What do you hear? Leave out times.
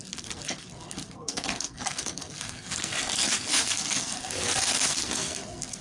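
Black plastic bubble-wrap packaging crinkling and rustling in a stream of small crackles as a parcel is cut and pulled open with a box cutter.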